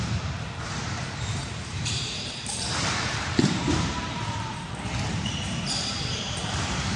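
Table tennis hall sounds: scattered clicks of celluloid table tennis balls bouncing and short shoe squeaks on the wooden floor, over a low background din.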